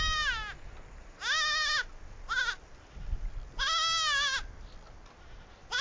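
Spanish goat kids bleating: five high, wavering calls about a second apart, some short, some nearly a second long.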